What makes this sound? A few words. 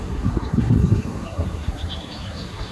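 wind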